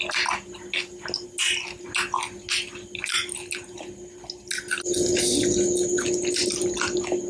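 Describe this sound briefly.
Crisp fried panipuri shells being cracked open with a fingertip: a scatter of sharp little crackles and taps.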